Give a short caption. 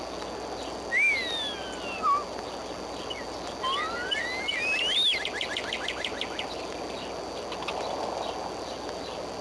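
Bald eagle calling.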